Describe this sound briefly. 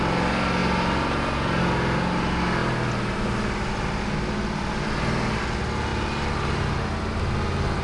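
Jeep's engine running steadily as it crawls up a steep slickrock climb, with a low, even drone.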